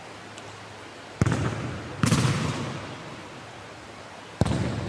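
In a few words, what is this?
ball kick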